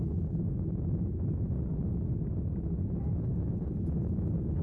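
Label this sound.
airplane cabin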